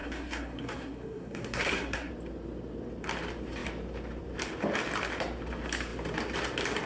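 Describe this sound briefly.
Cardboard box and crumpled packing paper crinkling and scraping as a cat shifts and settles inside the box: irregular crackles and scratches, some louder, over a low steady hum.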